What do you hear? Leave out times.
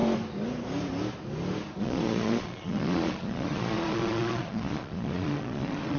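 Off-road race vehicle's engine revving hard in repeated bursts, its pitch rising and falling again and again as the throttle is worked.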